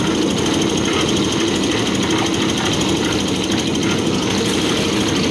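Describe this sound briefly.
Portable drum concrete mixer running steadily.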